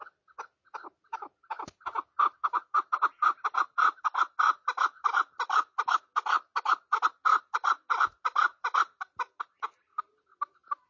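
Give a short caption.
Chukar partridge calling.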